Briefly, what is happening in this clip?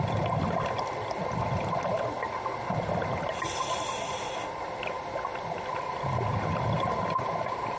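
Scuba diver breathing through a regulator, heard underwater.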